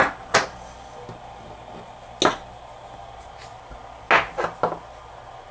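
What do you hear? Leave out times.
Sharp clicks and taps as a small cassette-deck roller part and a cotton swab are handled and set down on a hard workbench, about seven in all.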